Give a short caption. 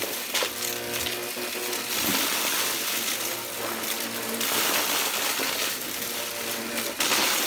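Shark upright vacuum running and sucking up small hard debris such as bottle caps and beads off cardboard, the pieces rattling and clattering up the nozzle over the steady motor hum.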